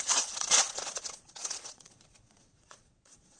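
Shiny foil wrapper of a hockey card pack crinkling and tearing as it is opened by hand, a dense crackle for about two seconds that then dies down. A few faint ticks follow as the cards are handled.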